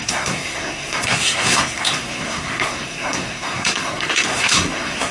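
Wooden viola mould and ribs being handled and shifted on a workbench: scattered light clicks, knocks and short scrapes of wood on wood and paper, the loudest a sharp knock about four and a half seconds in.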